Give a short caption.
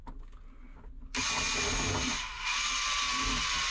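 Cordless drill-driver driving screws into a folding shelf bracket.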